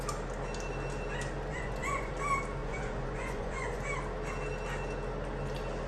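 French Bulldog puppy giving about ten short, high squeaky whimpers, some in quick pairs, while being dosed with liquid dewormer from an oral syringe, over a steady low hum.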